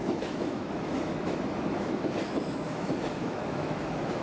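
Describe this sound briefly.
Coaches of an East Coast HST (InterCity 125) passing along a platform, a steady loud rumble with the wheels clattering over rail joints.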